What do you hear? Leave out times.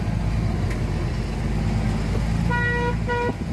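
Truck engine running steadily, heard from inside the cab.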